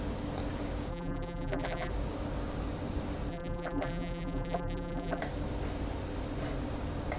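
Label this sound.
computer mouse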